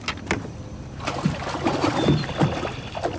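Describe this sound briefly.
Water splashing in irregular bursts as a hooked catfish is fought at the surface close in, with a few sharp clicks between.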